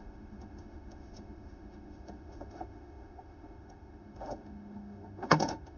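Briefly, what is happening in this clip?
Small parts and tools handled on a workbench.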